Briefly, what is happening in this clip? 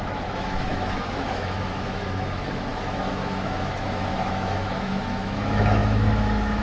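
Honda BF25 four-stroke outboard motor running under way at gentle throttle while still in its break-in period.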